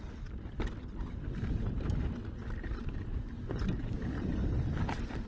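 Scott Genius full-suspension mountain bike rolling down a rough dirt singletrack: steady tyre rumble over dirt and rocks, with a sharp knock or rattle from the bike every second or so.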